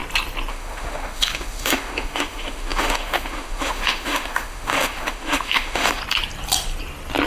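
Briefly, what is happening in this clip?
Close-miked chewing, with irregular crisp crunches as raw vegetables are bitten and chewed.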